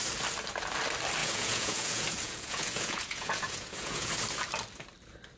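Crinkling and rustling of packaging being handled, with sharp crackles, continuous for about five and a half seconds before fading out.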